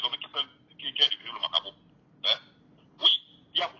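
Speech only: a voice over a telephone line, in short bursts with pauses between them.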